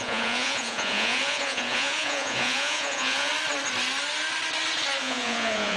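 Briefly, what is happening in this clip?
Drag car doing a burnout: the engine is revved up and down over and over while the spinning tyres squeal with a steady hiss, the revs dropping away late on before climbing again.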